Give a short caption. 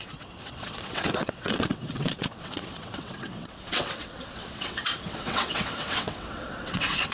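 Handheld gas blowtorch running with a steady rushing hiss as it heats steel ball bearings to cherry red to soften them.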